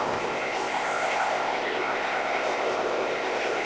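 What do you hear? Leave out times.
LMS Princess Coronation Class 4-6-2 steam locomotive Duchess of Sutherland approaching and passing with its train.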